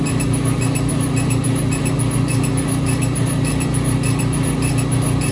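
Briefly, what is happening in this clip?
Epilog Fusion M2 40 laser cutter raster-engraving wood.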